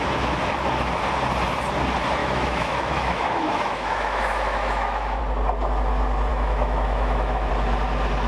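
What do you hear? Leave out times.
Multi-coach express passenger train passing through the station at speed: a long, loud rush of wheel and engine noise.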